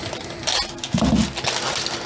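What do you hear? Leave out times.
Foil wrapper of a baseball card pack crinkling and tearing as it is opened by hand, in quiet irregular crackles with a few louder ones.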